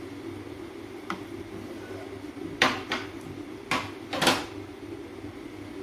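A few short knocks and clatters of a bowl and spatula against a nonstick wok, the loudest two close together near the middle, over a steady low hum.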